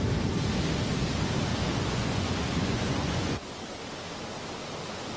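Rushing whitewater of a river rapid, a steady noise that drops suddenly to a quieter, thinner rush about three and a half seconds in.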